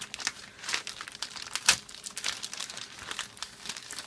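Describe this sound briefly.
Plastic courier mailer bag crinkling and rustling as it is handled and pulled open by hand. Irregular crackling runs throughout.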